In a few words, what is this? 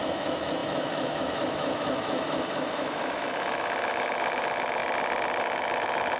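engine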